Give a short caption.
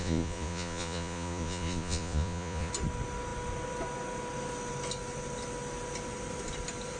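Steady machine hum with a constant tone, over scattered metallic clicks and knocks from hands adjusting and tightening parts on the aluminium fixture of a screen printing machine.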